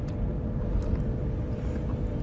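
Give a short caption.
A steady low rumble with a constant hum, like a running engine, under scattered small clicks and slurps of someone eating crab.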